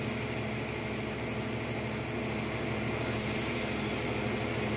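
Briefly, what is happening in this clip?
Band sawmill running, its blade cutting lengthwise through a large trembesi (rain tree) log: a steady, loud machine drone with a constant hum.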